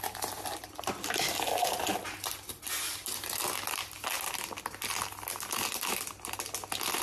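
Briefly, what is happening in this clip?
A plastic bag being handled, crinkling and rustling in irregular bursts, mixed with clicks and knocks of things set down on a stone countertop.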